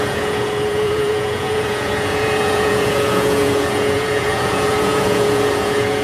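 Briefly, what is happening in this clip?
Vacuum cleaner motor running steadily, with a constant hum and a high whine, swelling slightly in loudness now and then.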